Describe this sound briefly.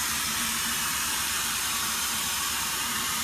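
Cement tanker's pneumatic unloading system running: a steady rushing hiss of compressed air carrying cement through the rubber discharge hose, driven by an oil-free compressor.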